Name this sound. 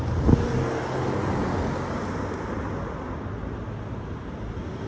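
car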